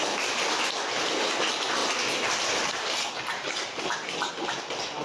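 Audience applauding, a dense, steady clapping that tapers off near the end.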